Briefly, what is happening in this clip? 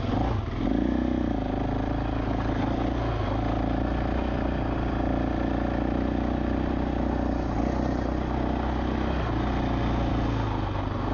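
KTM dirt bike engine running as the bike rides along a trail, holding a fairly steady note.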